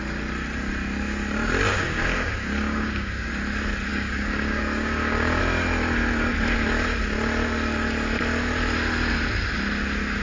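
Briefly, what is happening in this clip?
Can-Am Renegade 1000 ATV's V-twin engine running under way.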